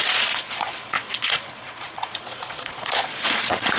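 Clear plastic bag crinkling as it is pulled off a tablet keyboard case, with a few sharp clicks or taps, the loudest about one and a half seconds in and about three seconds in.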